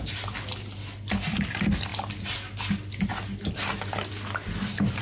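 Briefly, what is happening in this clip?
Wet squelching and slapping of raw chicken breasts being squeezed and turned by hand in an oily spice marinade in a plastic bowl, with a few sharper slaps.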